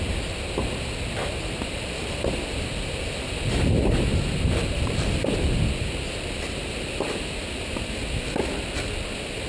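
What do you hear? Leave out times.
Tennis rally.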